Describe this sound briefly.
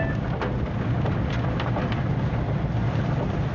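Car cabin while driving slowly on a wet road in rain: steady tyre and road noise.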